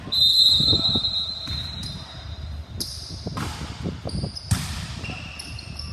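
Basketball being dribbled on a hard court: repeated low thuds, with high squeaks over them, one long squeal near the start. A sharp knock about four and a half seconds in is the loudest sound.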